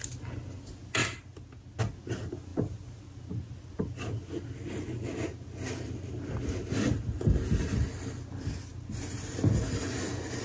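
Two sharp plastic clicks as a new cutting wheel is snapped onto the iMac screen-adhesive cutting tool. Then soft, uneven scraping as the thin plastic wheel is run along the edge of the glass display, slicing through the adhesive that holds the screen on.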